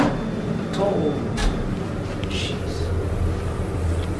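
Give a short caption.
Schindler traction elevator cab travelling, heard from inside the closed car.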